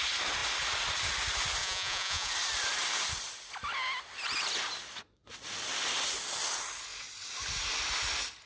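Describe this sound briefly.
A person's vocal imitation of a moving steam train: hissing steam sounds in bursts of varying length.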